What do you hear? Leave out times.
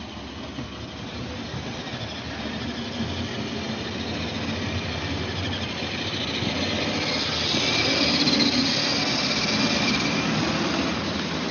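HO scale model trains running on the layout track: a steady rolling rattle of small wheels and motors.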